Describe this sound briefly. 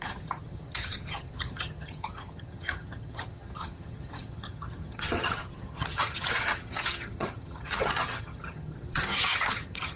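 A person biting and chewing breaded fried fish: irregular clusters of crunches and wet mouth clicks, with short pauses between them.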